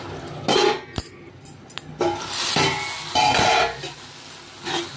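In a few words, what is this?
spatula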